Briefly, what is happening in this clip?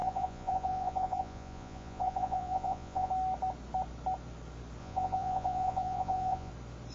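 Morse code (CW) sent as a single steady beep tone, keyed in quick dots and dashes.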